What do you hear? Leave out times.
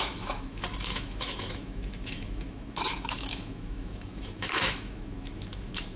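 Small plastic and metal parts of a dismantled diecast model car clicking and clattering against a clear plastic bowl and the tabletop as they are handled.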